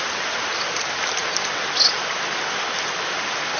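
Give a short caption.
Insects chirring in one steady, high-pitched drone over an even background hiss.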